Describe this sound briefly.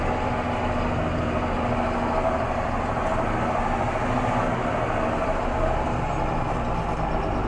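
A John Deere 7530 Premium tractor's six-cylinder diesel engine, heard from inside the cab, running steadily as the tractor drives and turns.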